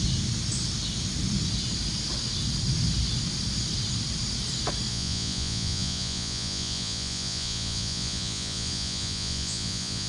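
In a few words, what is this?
thunder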